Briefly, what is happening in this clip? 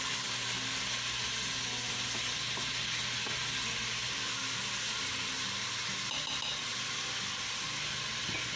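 Beef sausage and chicken pieces sizzling steadily as they brown in an Instant Pot's inner pot on the sauté setting, stirred with a silicone spatula.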